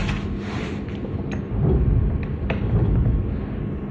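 Barber chair's black armrest parts handled and fitted by hand: a brief plastic clatter at the start, then a few light clicks and taps about a second and a half and near three seconds in.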